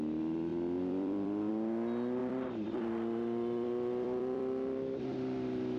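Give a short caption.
Superbike engine on the move.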